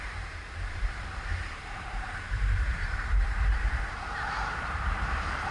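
Wind buffeting the microphone of a camera carried by an inline speed skater, a low rumble that is strongest in the middle. Under it runs a steady hiss of skate wheels rolling on asphalt, growing louder near the end as the skater speeds up.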